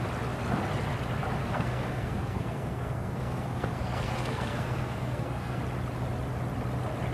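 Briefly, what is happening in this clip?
Harbour ambience: a steady low engine drone from a ship or boat on the water, over a constant wash of water.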